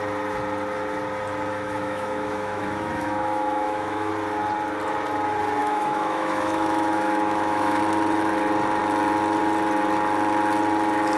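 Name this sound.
meat grinder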